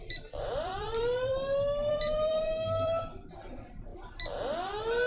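A siren-like alarm wailing upward in pitch twice, each rise lasting about three seconds and then cutting off abruptly, with a short tick near the start of each wail.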